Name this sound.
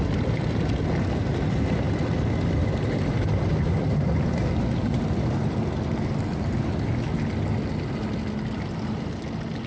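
fountain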